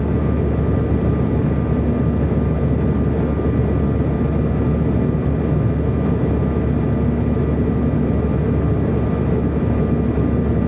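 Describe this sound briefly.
Steady cabin noise inside a Bombardier CRJ700 airliner on final approach: a constant rush of airflow and engine noise from its rear-mounted General Electric CF34 turbofans, with a thin steady whine above it and a low hum that swells and fades.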